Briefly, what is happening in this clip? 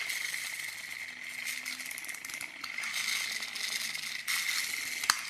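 The small plastic gear train of a press-and-go toy car's spring (clockwork) motor, whirring steadily as it spins the wheel.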